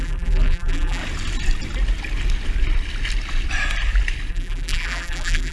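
Water sloshing and splashing as a person wades through a pond, a little louder about three and a half and four and a half seconds in, with a low wind rumble on the microphone.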